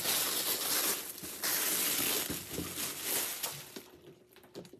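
Packaging wrap crinkling and rustling as a boxed figure is pulled out of its white wrapping, dense and loud for about four seconds, then dying down.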